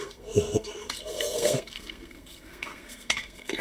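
Juice sloshing in a plastic bottle as it is shaken in short bouts, with a couple of knocks. Near the end there is a single click as the bottle's screw cap is twisted open.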